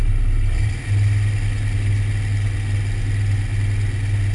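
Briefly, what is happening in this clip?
Light airplane's engine and propeller running with a steady, deep drone, picked up by a camera mounted on the wing while the airplane taxis.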